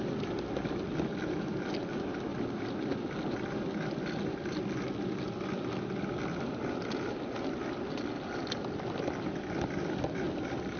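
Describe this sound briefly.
Model freight train running, heard from a camera riding on one of its wagons: a steady rumble of the wheels on the track and the drive, with scattered sharp clicks as the wheels cross rail joints and points.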